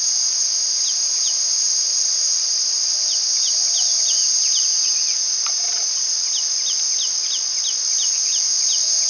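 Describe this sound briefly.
Steady, high-pitched drone of a chorus of insects such as crickets or cicadas, with runs of short quick chirps over it now and then.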